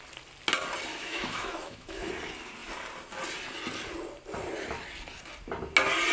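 Metal ladle stirring and scraping through simmering chilli gravy in a large wok as evaporated milk is mixed in, starting about half a second in and getting louder near the end.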